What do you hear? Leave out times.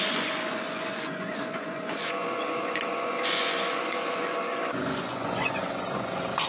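Compressed-air paint spray gun hissing in three bursts as paint is sprayed onto a steel oil-filter canister.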